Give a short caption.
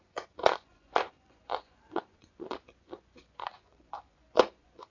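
Crunching and chewing of dry white edible clay (khadi chalk), an irregular run of sharp crisp crunches with short pauses between bites.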